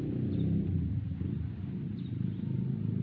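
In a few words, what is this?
traffic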